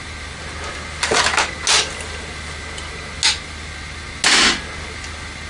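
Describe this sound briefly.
Weihrauch HW99 break-barrel air rifle being handled: a string of sharp clicks and clacks, spread unevenly, as the barrel is broken open, loaded and snapped shut and the rifle is brought up to aim.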